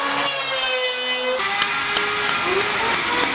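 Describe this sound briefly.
Building work with hand and power tools.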